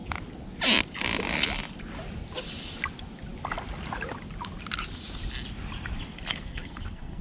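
Fly line being stripped in and cast from a kayak: a series of short scraping swishes, the loudest about half a second in.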